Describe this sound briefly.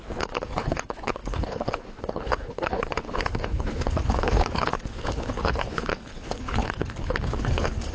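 Enduro mountain bike ridden fast down a rough dirt trail: tyres crunching over dirt and roots and the bike rattling over bumps as many quick, irregular knocks, over a steady low rumble.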